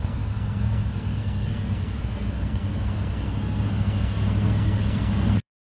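Pickup truck driving on a sandy dirt farm track, its engine running with a steady low hum that grows slightly louder as it approaches. The sound cuts off suddenly near the end.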